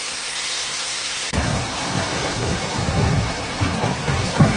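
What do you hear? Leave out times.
Tomato, onion and green-pepper menemen base simmering in a large pan, a steady sizzling hiss.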